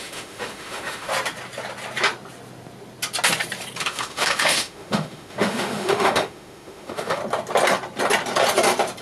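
Rustling and clattering of craft supplies being handled as a plastic sheet of self-adhesive pearls is fetched and laid on the table, in short bursts with the loudest about three and a half to four and a half seconds in.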